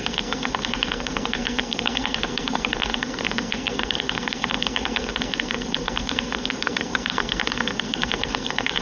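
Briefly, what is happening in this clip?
Steady, fast typing on a KBD67v2 MKII custom 65% mechanical keyboard with a brass plate, PCB and plate foam, lubed and filmed Tealios v2 linear switches and lubed Durock v2 stabilizers under GMK keycaps: a dense, uneven run of keystroke clacks.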